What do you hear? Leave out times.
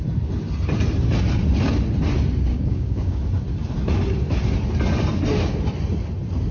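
Freight cars rolling past close by: a heavy rumble with repeated clacks of the wheels over the rail joints.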